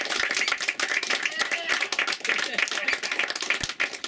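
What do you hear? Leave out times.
Small crowd clapping in a small room, with voices and cheers mixed in.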